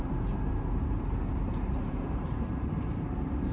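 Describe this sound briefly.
Electric passenger train running along the line: a steady low rumble of wheels on rail with a steady hum over it and faint light clicks.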